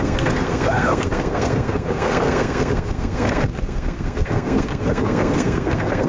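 Wind buffeting the microphone over water rushing and splashing along the hull of a C&C 39 sailboat heeled over under sail. A brief falling squeak or cry comes about half a second in.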